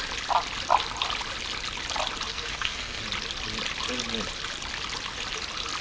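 Spring water trickling and pouring steadily over small rock ledges into a shallow pool. Two brief, louder sounds come about half a second in.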